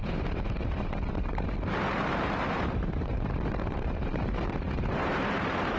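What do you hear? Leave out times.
Light aircraft engine and propeller droning steadily in flight, mixed with heavy wind noise on the microphone.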